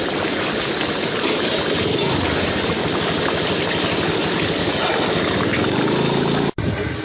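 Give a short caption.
Pot of goat-kidney curry simmering on a gas stove, a steady bubbling hiss.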